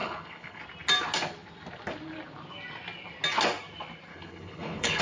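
Metal spatula stirring chicken pieces in masala around a metal pan, scraping along the pan with a few sharp clanks against its side.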